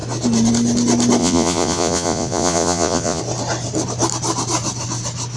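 A black crayon scratching on paper over a hard backing in many quick, short back-and-forth strokes, shading in fur.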